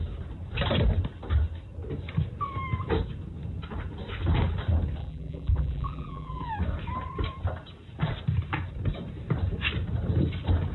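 Kittens playing rough: scuffling, with soft thumps and knocks, the loudest about four seconds in. A kitten gives a short high mew about two and a half seconds in and a longer falling mew around five and a half seconds in.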